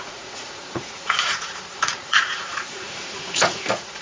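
Handling of a metal Crop-A-Dile hole punch and eyelet-setting pliers against a paper tag on a wooden desk: a sharp metal click a little over two seconds in, with lighter taps and paper rustles around it.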